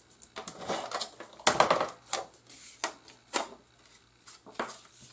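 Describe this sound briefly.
Hands handling cardstock and a tape runner on a tabletop: an irregular string of taps, clicks and paper rustles.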